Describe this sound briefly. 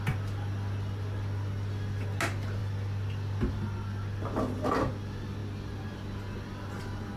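A few sharp clicks and knocks of kitchen items being handled, over a steady low hum.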